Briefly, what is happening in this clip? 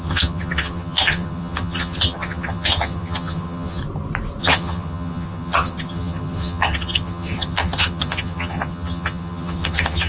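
Oiled hands massaging a mannequin's face, close to the microphone. Many irregular, sticky wet clicks come from palms and fingers sliding and lifting on the slick surface, over a low rubbing sound.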